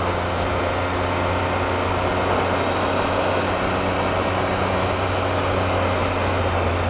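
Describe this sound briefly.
Triumph Explorer's three-cylinder engine running at road speed, its pitch drifting gently up and down, over steady wind and road noise.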